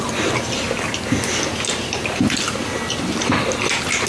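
Close-miked chewing of grilled filet mignon: scattered soft mouth clicks and smacks, a little denser near the end.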